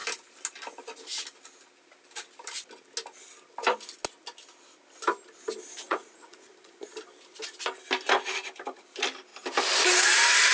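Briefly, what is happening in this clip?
Wooden 2x4 boards handled and set down on a workbench, giving scattered clicks and knocks.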